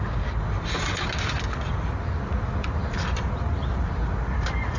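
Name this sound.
wire connector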